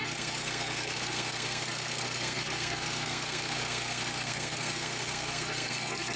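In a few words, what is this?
sawmill engine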